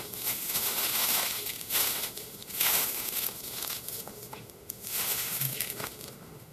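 Plastic snack wrapper crinkling in irregular rustles as it is handled.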